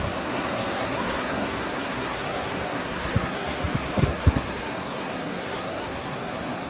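Steady wash of surf on the beach. A few brief low bumps of wind on the microphone come about four seconds in.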